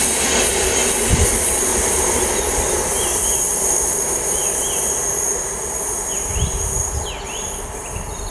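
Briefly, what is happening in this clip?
Locomotive-hauled express passenger train passing close by at speed.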